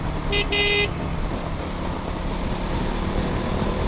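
Two quick horn toots about half a second in, a brief one followed by a slightly longer one, over the steady rumble of a motorcycle riding on the open road.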